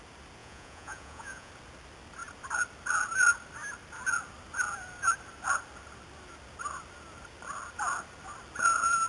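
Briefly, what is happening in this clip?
Beagles baying in short, repeated cries, as hounds do when running a rabbit's scent.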